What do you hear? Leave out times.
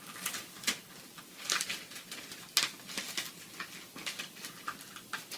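Gift-wrapping paper being torn and crinkled by hand as a present is unwrapped, in short irregular rips and rustles, faint overall.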